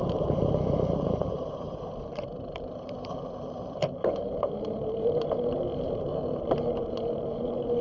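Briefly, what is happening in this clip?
Bicycle riding noise picked up by a bike-mounted camera: tyres rolling on a paved path with wind on the microphone, the hum rising and falling with speed. A few sharp clicks from bumps or the bike's parts.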